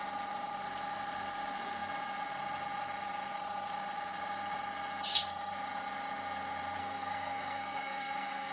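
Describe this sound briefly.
Stepper motors of a home-built ping pong ball plotter giving a steady whine of several high tones while the ball turns under the felt pen.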